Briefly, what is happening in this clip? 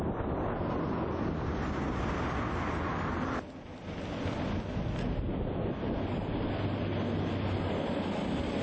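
Strong wind buffeting an outdoor camera microphone.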